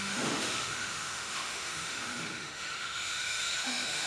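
Steady hiss that carries on unchanged throughout, with faint low voices under it near the start and around the middle.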